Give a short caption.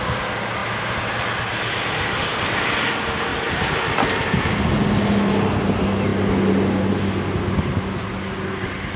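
Four Pratt & Whitney F117 turbofans of a Boeing C-17 Globemaster III running as the aircraft taxis and turns on the runway.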